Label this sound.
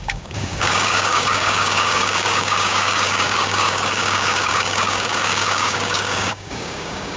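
belt sander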